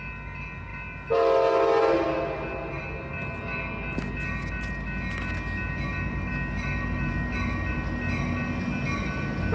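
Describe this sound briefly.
Grade-crossing warning bells ring steadily while an approaching Amtrak California passenger train sounds its horn.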